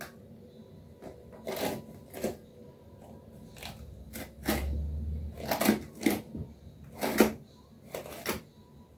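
Hairbrush bristles stroking through wet tape-in hair extensions: about a dozen short, irregular brushing strokes, faint.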